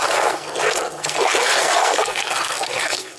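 Muddy water sloshing and splashing in a plastic basin as a hand swishes and scrubs a toy truck under the surface. It is loudest around the middle and dies down briefly near the end.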